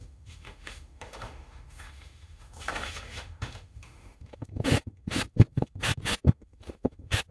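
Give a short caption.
Hands handling small drone parts and tools on a wooden table.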